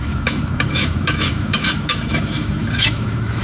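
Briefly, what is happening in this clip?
Long metal paddle scraping and clacking against the inside of a large pot as sausage, chicken and browned onions are stirred, with sizzling beneath.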